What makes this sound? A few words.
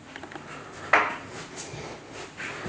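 knock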